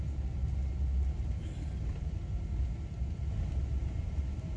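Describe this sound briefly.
Cabin noise of a Boeing 777-200 rolling along the runway: a heavy, steady rumble from the engines and wheels, with a steady engine tone and a fainter whine that falls slowly in pitch.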